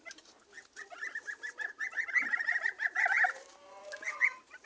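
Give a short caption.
Half-grown domestic goslings chattering in high-pitched peeps, in short runs with brief pauses.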